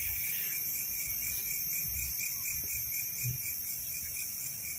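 Night insect chorus: crickets trilling steadily, several high-pitched pulsing trills layered together.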